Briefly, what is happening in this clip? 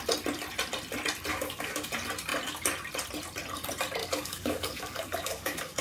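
Tap water poured from a 2-litre plastic bottle into the open water tank of an ultrasonic humidifier, splashing steadily.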